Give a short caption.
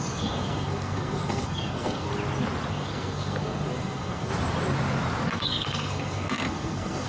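Outdoor lakeside ambience: small birds chirping and singing over a steady low hum.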